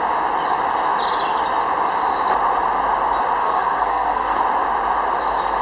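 Steady distant highway traffic noise, with short high bird chirps over it now and then.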